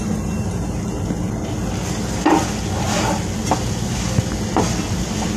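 Spoon stirring thick moong dal halwa in a pan as sugar goes in, with four sharp knocks of the spoon against the pan, the loudest about two and a half seconds in.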